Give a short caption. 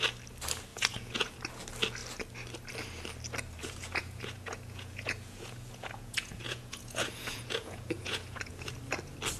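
A person chewing a Subway footlong sandwich on Italian bread with raw vegetables, close to the microphone: quiet, irregular crunching and wet mouth clicks.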